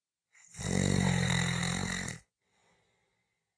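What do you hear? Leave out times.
Snoring in a slow, even rhythm.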